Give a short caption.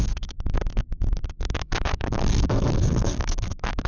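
Loud wind rush on the microphone of a skier's body-worn camera while skiing downhill, mixed with the skis hissing and scraping over the snow.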